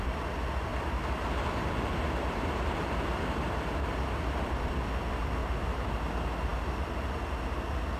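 Steady roar of ocean surf, with a low rumble of wind on the microphone.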